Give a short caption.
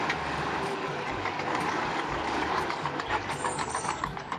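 Eight-wheel Tatra dump truck driving along a dirt track, its diesel engine running steadily under a rumble of tyres.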